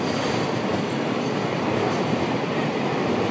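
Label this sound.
freight train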